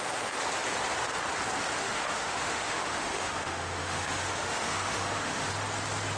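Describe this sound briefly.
Steady outdoor noise of wind and surf along a rocky shoreline.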